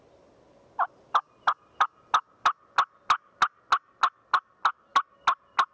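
A long run of turkey yelps: about sixteen loud, evenly spaced notes, roughly three a second, starting about half a second in.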